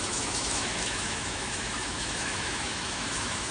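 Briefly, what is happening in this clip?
Shower running steadily, its water filling an instant-noodle bowl held under the spray.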